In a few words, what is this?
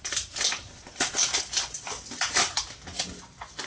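toy packaging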